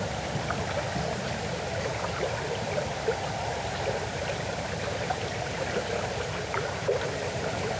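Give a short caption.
Shallow stream trickling among sticks, with scattered small drips and splashes.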